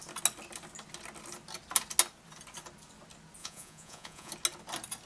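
Light, scattered clicks and taps of a hand screwdriver backing nylon screws out of a plastic retaining bar on an ozone generator's plate rack, with two sharper clicks close together about two seconds in.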